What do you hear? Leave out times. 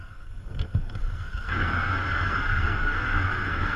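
Wind rushing over the action camera's microphone together with the hiss of skis gliding and carving on hard-packed snow during a fast downhill run.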